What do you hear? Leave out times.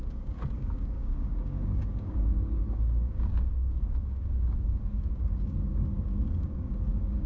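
Car driving: steady low rumble of road and engine noise.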